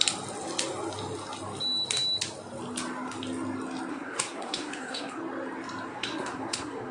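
Hot oil sizzling in a frying pan with cumin and mustard seeds crackling in scattered sharp pops, the tempering (tadka) stage of the cooking. A short high beep sounds about two seconds in, and a low steady hum starts soon after.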